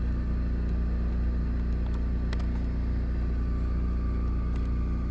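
A steady low mechanical hum, like an idling engine, with a faint click about two and a half seconds in.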